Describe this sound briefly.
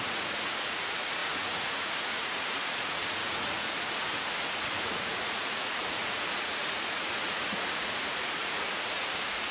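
A tall waterfall plunging onto rock and into a pool: a loud, steady rush of falling water with no change over time.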